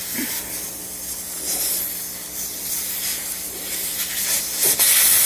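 Air hissing out of a car tyre through its valve stem as the valve core is unscrewed: a faint hiss at first, turning about four and a half seconds in to a loud, sudden rush of escaping air as the tyre deflates.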